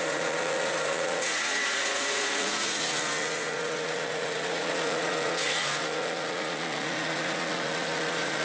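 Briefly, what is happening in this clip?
Grass chopper driven by a small petrol engine, running steadily while grass stalks are fed through it. Several times the engine briefly drops in pitch and recovers as the blades take a load of stalks, each with a burst of rushing chopping noise.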